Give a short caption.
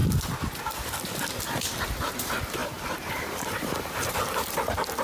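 Heavy panting while moving fast through forest undergrowth.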